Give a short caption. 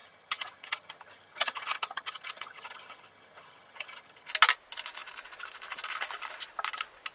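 Irregular metallic clicks, taps and rattles of bicycle parts and hand tools being handled.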